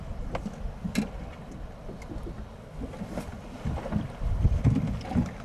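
Wind buffeting the microphone on an open fishing boat, a loud, uneven low rumble, with water slapping at the hull and a few sharp knocks and clicks on board.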